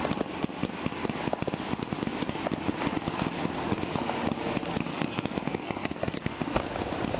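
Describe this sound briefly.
Fireworks display: a dense, continuous mass of crackling and popping from bursting fireworks, with no pause.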